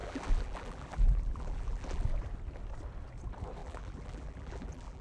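Sea water splashing and sloshing around a stand-up paddleboard as a person in the water struggles beside it. Several deep gusts of wind hit the microphone, the loudest about a second in.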